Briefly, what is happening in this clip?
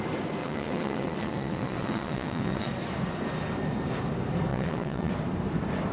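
Jet airliners climbing out after takeoff.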